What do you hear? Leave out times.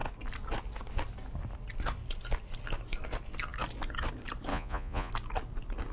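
Close-miked crunchy chewing and biting.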